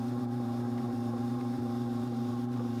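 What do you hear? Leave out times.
Strauch Mad Batt'r electric drum carder running at a steady speed: a constant motor hum with its drums turning as dog hair is fed in.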